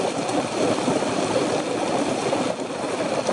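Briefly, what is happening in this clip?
Steady rush of wind over the microphone and tyre noise from a road bike riding at speed.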